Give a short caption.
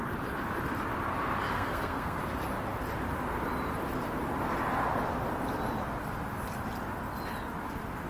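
Steady outdoor background hiss of road traffic from the street alongside, with footsteps on a paved path.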